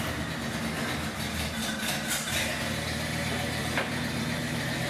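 1977 Buick Regal's engine idling steadily through its newly installed dual exhaust.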